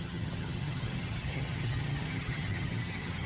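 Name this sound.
train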